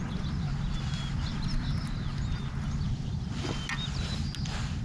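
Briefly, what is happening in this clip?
Steady low rumble of wind on the microphone.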